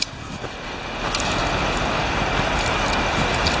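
Road traffic passing close by on a wet, snowy road: a steady hiss of tyres that swells about a second in, over a low rumble of wind on the microphone.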